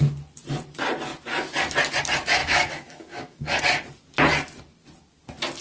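Chef's knife slicing and scraping through raw chicken breast against a plastic cutting board, cutting the meat off the bone: a run of irregular rubbing and scraping strokes, with one sharper knock about four seconds in.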